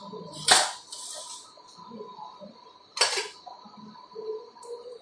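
A steel spoon knocking against a stainless steel pan of frying masala, two sharp clinks about a second and three seconds in, with faint scraping and a soft hiss of the spices frying in oil.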